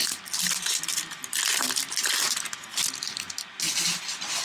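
Crinkling of a foil trading-card pack wrapper and cards being handled: an uneven run of short crackles, loudest about halfway through.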